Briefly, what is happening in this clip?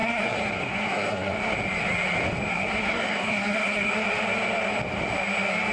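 Walkera QX350 quadcopter's four electric motors and propellers whining steadily, heard close up through the drone's own onboard camera.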